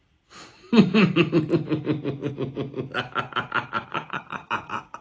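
A man laughing heartily, a loud, quick run of 'ha-ha' pulses at about five a second, starting about a second in.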